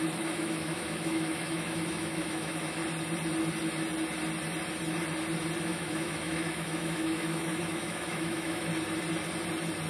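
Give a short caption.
Pulsed TIG welding arc from a MultiPro TIG 315 AC/DC inverter welder, burning steadily with an even low hum.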